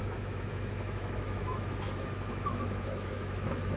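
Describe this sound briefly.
Tractor engine running steadily.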